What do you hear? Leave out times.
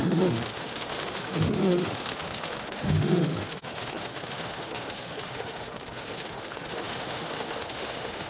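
Hail mixed with rain pelting a car's windshield and body, heard from inside the car: a dense, steady patter of small hard impacts. A few short low-pitched sounds stand out above it, several early on and a couple more later.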